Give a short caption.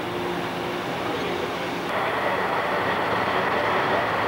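Steady rumble and rushing noise of a ship underway, with a faint low engine hum.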